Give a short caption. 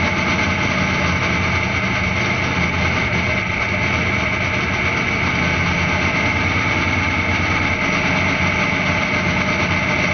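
Henry J drag car's engine running at low, steady revs as the car rolls slowly, heard close up, with a steady high whine over it.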